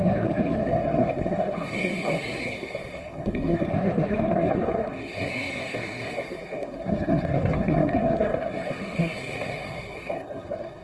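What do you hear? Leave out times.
Scuba diver breathing underwater through a regulator.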